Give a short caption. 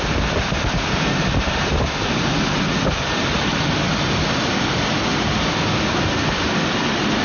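Aquarama Stargate S4 rollover car wash running over a car: a steady loud rushing noise.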